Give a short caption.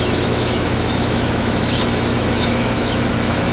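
Steady hum of a running 4-ton R-22 residential air-conditioning condensing unit, compressor and condenser fan going.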